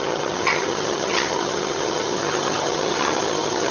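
Two faint light clicks, about two-thirds of a second apart, of metal canning lids handled with a magnetic lid lifter and set onto glass jars, over a steady background hum like a kitchen fan.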